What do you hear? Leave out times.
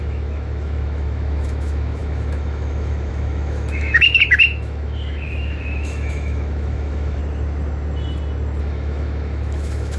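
White-eared bulbul calling in a cage.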